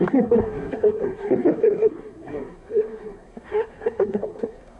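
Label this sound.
voices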